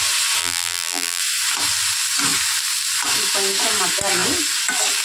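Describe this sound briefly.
Moong beans (green gram) sizzling loudly in hot oil in an iron kadai.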